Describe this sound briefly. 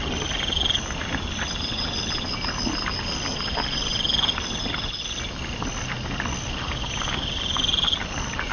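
Night insects chirping over and over.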